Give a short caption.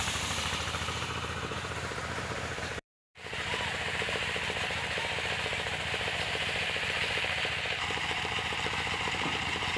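Engine-driven circular sawmill running steadily: a loud low engine drone under the saw blade's high whine, which shifts in pitch as it works through the wood.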